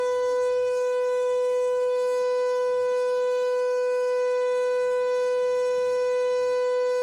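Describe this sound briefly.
American Signal T-121 electromechanical tornado siren sounding a steady alert tone, one loud unbroken pitch with many overtones, as in a monthly test of the warning system.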